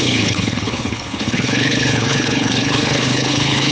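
An engine running nearby, settling into a steady, even note about one and a half seconds in.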